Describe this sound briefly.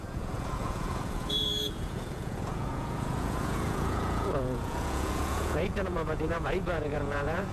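Sport motorcycle ridden at speed on an open road: steady engine note under heavy wind rush on the microphone.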